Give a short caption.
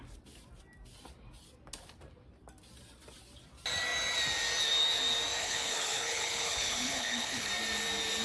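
Electric power tool motor running with a steady whine that wavers slightly as it is loaded against the engine block.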